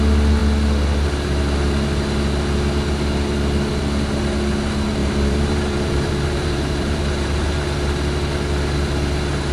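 Cessna 172's piston engine and propeller droning steadily, heard inside the cabin, dipping slightly in level about a second in.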